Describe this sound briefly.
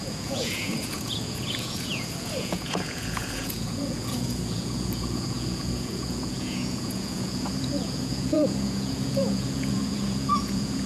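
Steady high-pitched insect chirring.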